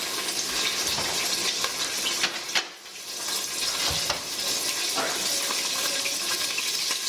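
A steady hiss, with a few light knocks and clicks of things being handled; the hiss dips briefly about two and a half seconds in.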